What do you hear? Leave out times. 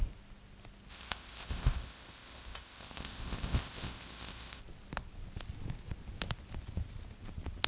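Bubble wrap squeezed and twisted by hand: sharp pops of single bubbles bursting, about a dozen at irregular intervals, over a low rustling of the plastic sheet.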